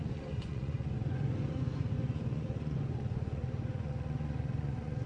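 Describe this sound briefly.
A small motorcycle engine running steadily close by, a fast even throb, over general road traffic.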